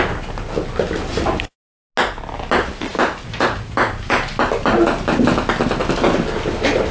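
A puppy scrabbling and rustling at a mattress, then a brief dead gap. After the gap a small ball bounces on a hardwood floor, each bounce a sharp ping coming quicker than the last, and puppies' claws patter on the boards as they chase it.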